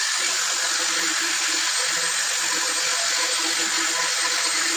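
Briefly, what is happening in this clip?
Angle grinder fitted with a 22 mm diamond core bit, drilling through wet granite with a steady loud grinding.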